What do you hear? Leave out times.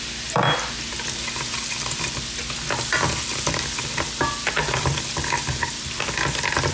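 Minced garlic and red bell pepper sizzling in melted margarine in a pot.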